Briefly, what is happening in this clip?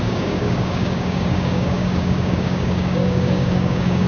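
Motorboat engine running steadily at speed while towing a wakeboarder.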